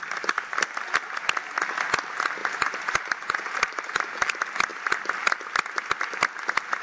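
Large crowd applauding, a dense clapping with many sharp individual claps standing out.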